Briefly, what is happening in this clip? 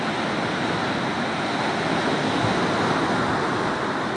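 Sea surf breaking and washing on the shore, a steady rushing that swells and eases with the breakers.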